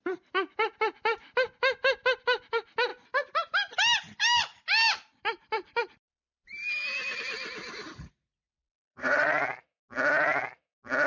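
Farm animals calling: a quick run of short, rising-and-falling calls lasting about six seconds, then one breathy, hissing call, then four evenly spaced, wavering sheep bleats near the end.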